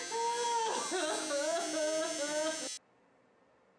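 Electric tattoo machine buzzing steadily while a woman's voice cries out over it, rising and falling in pitch; both cut off abruptly about three seconds in, leaving quiet room tone.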